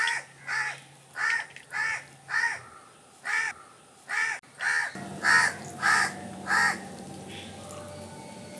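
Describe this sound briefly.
A crow cawing over and over. A few calls come early.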